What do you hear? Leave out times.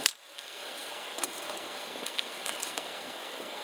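Wind rustling steadily, with a few sharp clicks.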